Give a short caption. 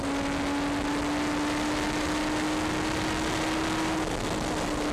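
Motorcycle engine pulling hard through the gears.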